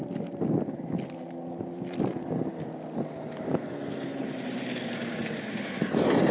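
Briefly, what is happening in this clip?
A snowmobile engine some way off, its note falling slowly and steadily in pitch as the sled slows down, with wind buffeting the microphone.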